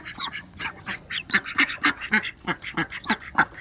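Chickens giving many quick, short calls while pecking at roti soaked in a plastic bowl of water, with sharp little ticks among the calls.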